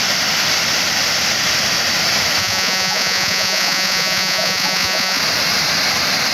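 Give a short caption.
Broad waterfall pouring over a rock ledge into a pool: a steady rush of falling water.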